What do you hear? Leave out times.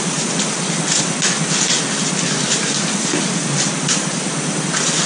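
Sleeved Magic: The Gathering cards being shuffled and handled, a scattering of light clicks and taps over a faint room noise.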